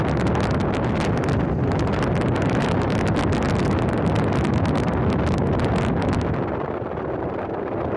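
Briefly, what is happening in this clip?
Steady rush of wind on the microphone with road noise from a moving vehicle.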